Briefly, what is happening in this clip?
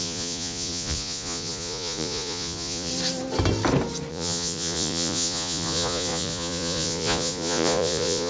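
Red abrasive scuff pad rubbed hard back and forth over a bare metal intercooler tube bend, a fast, scratchy hiss of strokes.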